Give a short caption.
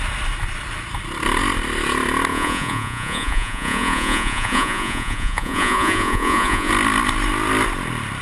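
Dirt bike engine heard close up from on board the bike while it is ridden round a motocross track.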